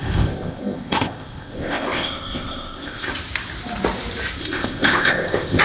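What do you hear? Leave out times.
Metal kebab skewers clinking against the steel mangal grill as they are laid over the coals.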